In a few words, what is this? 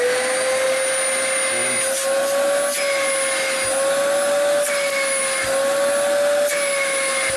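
vacuum cleaner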